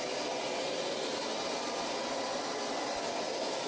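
Steady, even background hiss with nothing else standing out.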